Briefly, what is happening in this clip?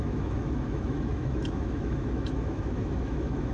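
Steady low rumble of a car.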